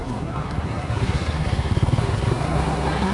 中山東路一段223巷129弄, Zhongli Dist. - The train runs through
in the Railroad Crossing, Traffic sound, The train runs through
Zoom H2n MS+XY
Zhongli District, Taoyuan City, Taiwan, 20 August 2017